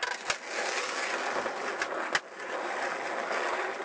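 Skateboard wheels rolling on rough pavement, a steady gritty rumble with two sharp clacks of the board, about half a second in and again a little past two seconds.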